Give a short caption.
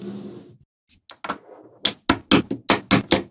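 Small magnetic balls clicking together as they are snapped into place one after another, in quick runs of sharp clicks with short pauses between.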